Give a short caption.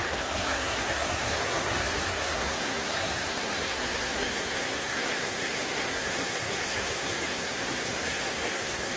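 Mountain stream rushing over rocks and a small cascade.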